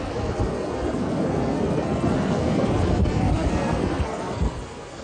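Ocean surf breaking and foamy water washing up the sand, with wind buffeting the phone microphone in low gusts. The rush swells toward the middle and eases near the end.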